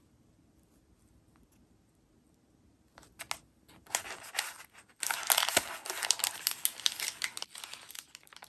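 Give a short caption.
Plastic candy-bag film crinkling and being torn open by hand, in irregular bursts.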